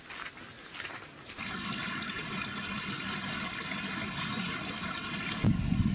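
Small forest stream trickling and splashing over mossy rocks, a steady rush. Near the end a louder, deeper rushing comes in.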